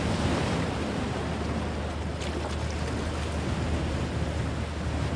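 Sea waves breaking and washing over shore rocks, loudest about half a second in.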